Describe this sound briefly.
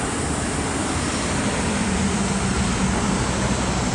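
Road traffic noise.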